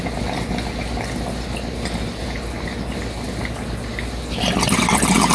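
Water in a glass bong bubbling as smoke is drawn through it: faint at first, then louder bubbling for about the last second.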